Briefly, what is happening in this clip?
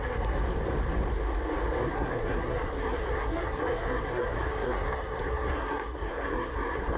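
Steady wind noise buffeting the camera microphone of a road bike riding at about 35–40 km/h, over a low rumble of tyres on asphalt.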